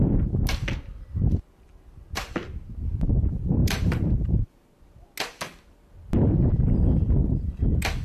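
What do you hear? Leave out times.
A series of compound bow shots, about five in all. Each is a sharp snap of the released string.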